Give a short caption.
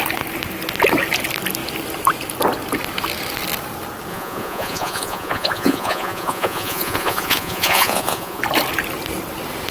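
Kayak paddle strokes in calm lake water: quiet, irregular splashes and drips.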